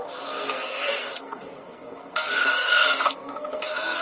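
Cordless drill-driver working into pine boards in three short bursts, with gaps between them.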